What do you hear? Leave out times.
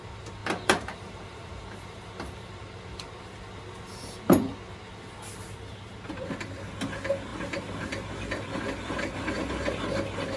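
Hand tools handled on a table saw's metal table over a steady low hum: a few light clicks.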